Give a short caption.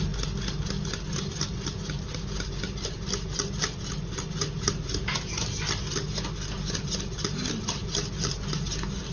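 Wire balloon whisk stirring hot, thick custard cream in a stainless steel pot.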